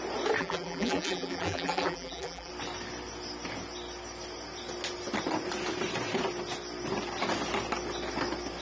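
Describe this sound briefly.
The plastic body of an Epson L3110 inkjet printer being tilted, turned and set back down by hand: scattered knocks, clicks and rattles.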